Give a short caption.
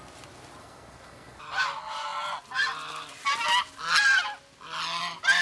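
Domestic goose honking.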